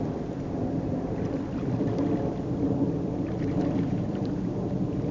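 Steady low outdoor rumble with no clear tone, and a few faint ticks above it.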